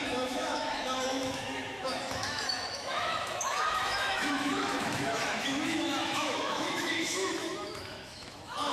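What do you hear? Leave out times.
Basketball game sounds in a gym: the ball bouncing on the hardwood court, sneakers squeaking, and players and spectators shouting over one another, echoing in the hall.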